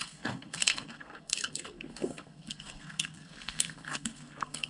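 A person chewing a mouthful of soft laskiainen bun with raspberry jam and whipped cream: quiet, irregular mouth clicks and smacks.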